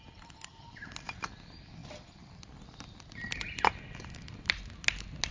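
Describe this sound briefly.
Campfire of dry conifer twigs and needles catching in a small metal fire stand, crackling with irregular sharp pops and snaps.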